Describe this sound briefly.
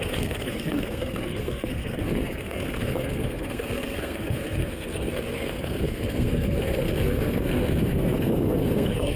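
A downhill mountain bike rolling fast over a dirt trail: tyre rumble and the frame and parts rattling over bumps, under wind buffeting the microphone.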